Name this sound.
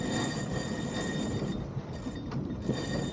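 sailboat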